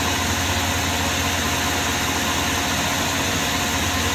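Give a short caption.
CNC milling machine spindle running.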